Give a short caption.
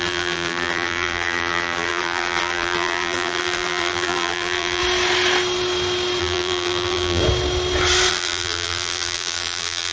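Electric air pump running steadily, its motor humming as it blows air through a hose into a vinyl inflatable zebra hopper.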